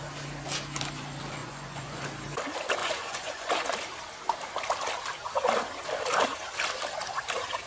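Water splashing and dribbling in short irregular bursts, after a low steady hum that stops about two and a half seconds in.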